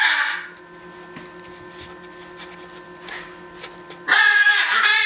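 A parrot gives one short, harsh squawk just after the start over a steady low hum; near the end a loud, pulsing sound with a clear pitch sets in and repeats about twice a second.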